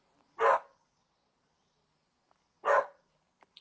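A dog barking twice, two short barks about two seconds apart.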